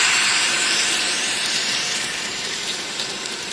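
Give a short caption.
N-gauge model train running past.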